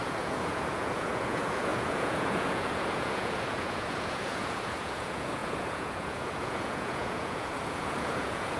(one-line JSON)
{"title": "Qianzhouzi, Tamsui Dist., New Taipei City - Sound of the waves", "date": "2016-04-15 09:52:00", "description": "Sound of the waves\nZoom H2n MS+XY", "latitude": "25.22", "longitude": "121.44", "altitude": "13", "timezone": "Asia/Taipei"}